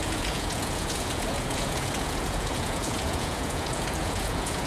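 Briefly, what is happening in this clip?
Steady rain.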